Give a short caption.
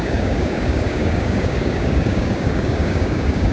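Heavy ocean surf breaking on a beach, a steady rushing noise, with wind rumbling on the microphone.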